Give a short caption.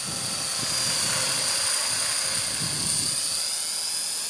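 Align T-Rex electric RC helicopter in flight: the high whine of its electric motor and drive with the whir of the rotor, rising and falling in pitch as the throttle and rotor load change.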